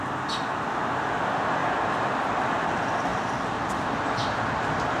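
Steady outdoor rushing noise, like distant traffic or rain, with two short high chirps.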